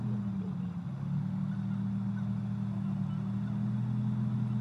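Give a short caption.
Diesel engines of a combine harvester and tractor running at steady high revs while harvesting wheat, a loud even drone.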